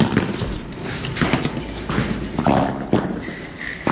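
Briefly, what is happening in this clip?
Padel rally: a padel ball struck back and forth by solid padel rackets and bouncing on the court, about six sharp pops at irregular intervals.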